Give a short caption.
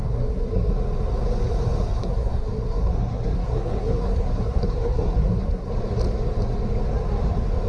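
Steady, loud wind rush on a GoPro's microphone, carried on a bicycle at racing speed.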